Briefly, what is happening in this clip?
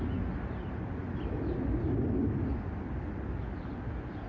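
Outdoor ambience.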